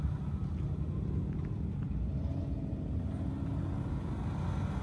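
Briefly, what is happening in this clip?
Engines of lifted off-road trucks running at low speed with a steady low rumble.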